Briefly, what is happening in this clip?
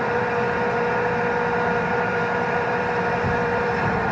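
M1A1 Abrams tank's gas turbine engine running with a steady, multi-toned whine.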